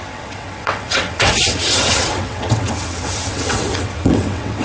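A large sheet of kami origami paper rustling and sliding on a wooden table as hands fold it in half and press the crease flat: short, irregular swishes and crackles, starting about a second in.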